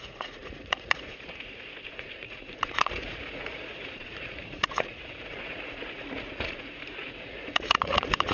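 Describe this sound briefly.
Mountain bike ridden down rocky singletrack: tyres rolling and crunching over rock and gravel.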